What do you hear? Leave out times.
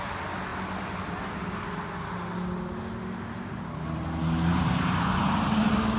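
Race car engines running on a road course.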